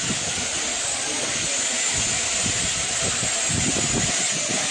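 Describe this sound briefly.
Foam toy quadcopter drone flying, its small propellers giving a steady high whine over a rushing hiss.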